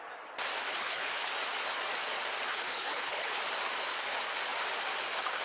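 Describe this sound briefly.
Fountain water pouring over a stone ledge and splashing into its basin.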